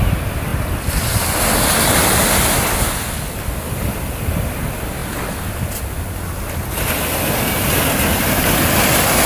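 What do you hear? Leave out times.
Ocean surf breaking and washing up the beach, with wind rumbling on the microphone.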